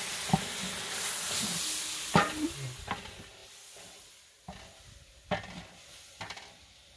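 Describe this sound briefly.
Chopped onion and tomato frying in oil in a large aluminium pot, sizzling as a wooden spatula stirs and scrapes, with knocks of the spatula against the pot.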